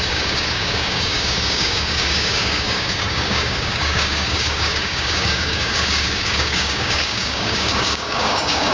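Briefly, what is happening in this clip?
Slow-moving freight train of tank cars and covered hopper cars rolling past, its wheels clicking steadily over the rail joints under a constant rumble.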